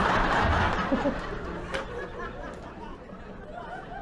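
Audience laughing at a joke, loud at the start and dying away over about three seconds.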